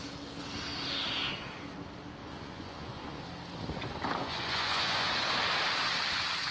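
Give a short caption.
Hitachi excavator with a 36-metre long-reach boom, its diesel engine and hydraulics running steadily while the boom works.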